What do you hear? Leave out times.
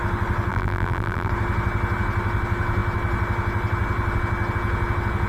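ATV engine idling steadily while the machine sits parked.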